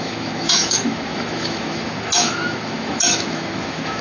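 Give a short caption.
Metal utensils clinking against a plate as a fiddlehead fern salad is tossed.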